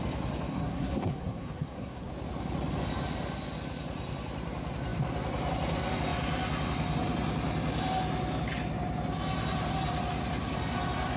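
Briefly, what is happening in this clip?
Homemade engine-driven bandsaw mill ripping a teak log: the band blade hisses through the wood in repeated cutting stretches over the steady drone of the power unit.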